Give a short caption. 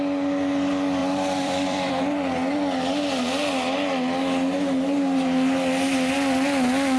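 Diesel pickup truck pulling a sled at full throttle.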